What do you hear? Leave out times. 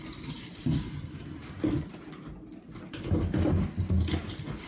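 Dog nosing and pawing a food-dispensing toy, with its lunch inside, across a hard floor.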